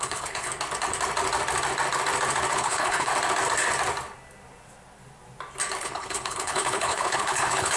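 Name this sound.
sewing machine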